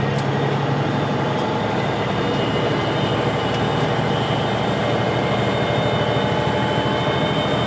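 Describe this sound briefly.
Truck's diesel engine running under load, heard from inside the cab.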